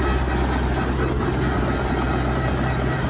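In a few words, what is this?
bulldozer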